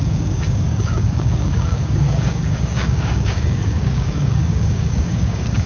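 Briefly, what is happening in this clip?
Steady high-pitched insect drone, with a few faint light clicks and rustles over a low rumble.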